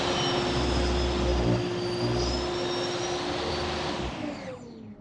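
Table saw running as a thin strip is ripped off a wood block held in a sliding jig. About four seconds in the saw is switched off and the blade winds down with a falling whine, cut off abruptly near the end.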